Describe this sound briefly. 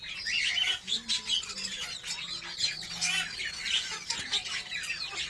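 Chickens clucking among a dense chatter of short, high chirping bird calls, with now and then a flutter of wings.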